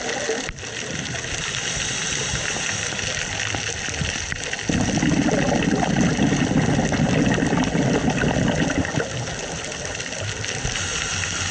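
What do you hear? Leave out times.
Underwater camera sound of a scuba dive.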